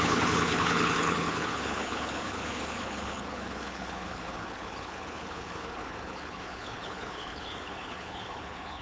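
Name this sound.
car engine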